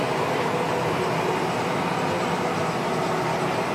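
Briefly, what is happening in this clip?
Massey Ferguson 7626 tractor's six-cylinder diesel running steadily under load, heard from inside the cab, as it pulls a Horsch Joker disc harrow through the ground.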